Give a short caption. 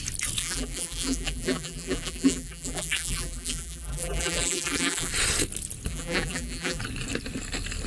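Close-miked eating sounds: crunchy bites and wet chewing of spicy snow fungus in thick sauce, a dense run of sharp crackles. A wooden spoon scrapes the glass dish between mouthfuls.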